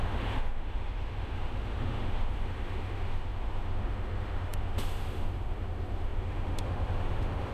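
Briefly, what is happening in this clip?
Truck engine and road noise heard inside the cab while cruising at highway speed.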